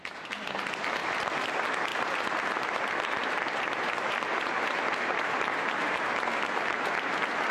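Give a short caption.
Audience applauding.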